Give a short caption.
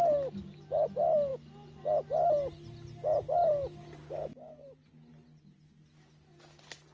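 Spotted dove cooing.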